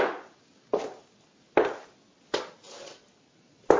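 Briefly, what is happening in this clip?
Footsteps of boots on a hard floor.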